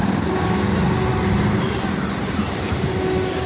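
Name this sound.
freight train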